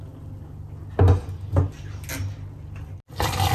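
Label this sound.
pouring water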